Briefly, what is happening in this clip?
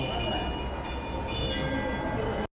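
Temple bells rung several times in a row, their high ringing tones overlapping, over a low rumble and faint people's voices.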